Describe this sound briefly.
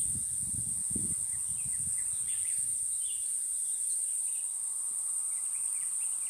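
Insects shrilling in one steady, high-pitched drone, with wind gusting on the microphone in irregular low rumbles and faint scattered bird chirps.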